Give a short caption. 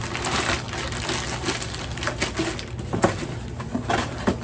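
Plastic packaging rustling and crinkling as a package is handled and opened by hand, with many small irregular ticks.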